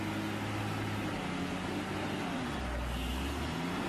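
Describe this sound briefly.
Tata 3118 heavy truck's diesel engine running as it pulls through a hairpin bend.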